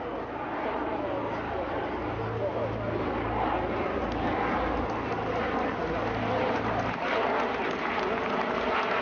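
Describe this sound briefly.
Dassault Rafale twin-engine jet fighter flying a display overhead, its engines loud and steady.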